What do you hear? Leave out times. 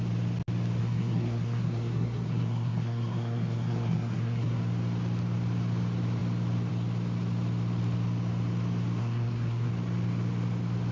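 Piston engine and propeller of a small high-wing light aircraft droning steadily in cruise, heard from inside the cabin.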